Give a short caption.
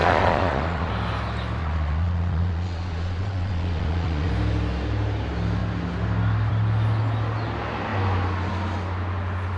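Background road traffic: a low engine hum that shifts in pitch several times.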